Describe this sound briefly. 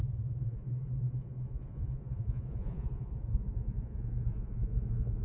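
Road noise inside a car being driven.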